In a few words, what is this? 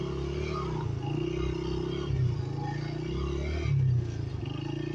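dirt bike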